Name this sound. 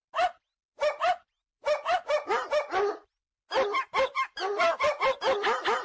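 dog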